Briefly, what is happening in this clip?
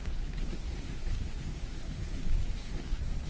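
Light rain with scattered raindrop ticks over a low, gusting wind rumble.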